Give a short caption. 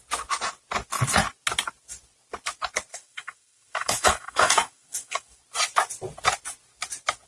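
Plastic handle cover of a HOLT HT-IR steam iron being worked off its snap latches by hand: scattered clicks, creaks and scraping, with a few sharp snaps and a knock as the latches give.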